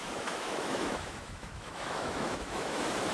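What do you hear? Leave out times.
Surf breaking on the shore, with wind buffeting the microphone.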